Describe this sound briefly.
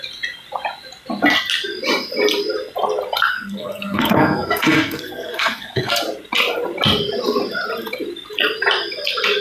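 Eating by hand: chewing chicken curry and rice, with irregular mouth smacks and clicks and the fingers working the rice on the plate.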